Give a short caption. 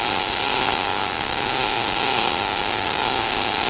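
MIG welding arc from an ESAB Rebel EMP 235ic in sMIG mode at 270 wire feed speed, laying a bead in a steel groove joint.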